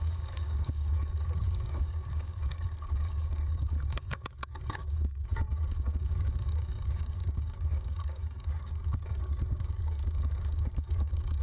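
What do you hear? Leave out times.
Wind buffeting a bike-mounted action camera's microphone as a mountain bike rides down rough dirt singletrack: a loud, steady low rumble. The bike rattles over bumps.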